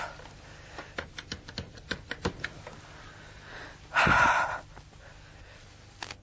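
A woman's breathing: a short breath at the start, a run of faint clicks, then a loud breath about four seconds in.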